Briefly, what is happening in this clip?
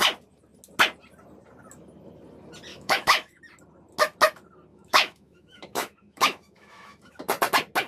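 A dog barking repeatedly, in single barks and quick pairs.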